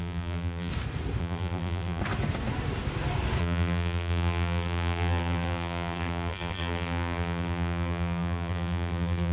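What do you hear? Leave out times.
A steady low rumble, with scattered sharp clicks and clanks of metal cooking utensils and pan lids as pancakes are lifted from their pans, cut and new batter is ladled in.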